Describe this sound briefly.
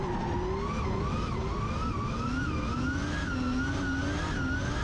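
Drift car's engine heard from inside the cabin on a drift run.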